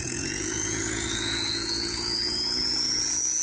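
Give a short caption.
Toyota Hilux pickups drifting: engines revving up and down with tyres screeching and skidding.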